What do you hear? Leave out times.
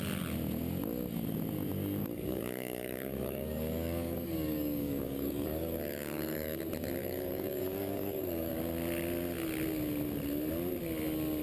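Yamaha TTR-125's single-cylinder four-stroke engine revving hard from an onboard camera, its pitch climbing as it winds out and dropping back at each gear change or throttle lift, over and over through the lap.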